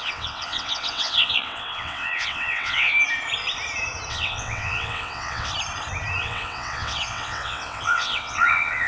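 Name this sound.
birds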